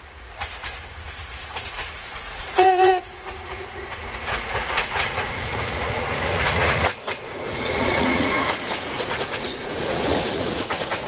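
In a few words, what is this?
train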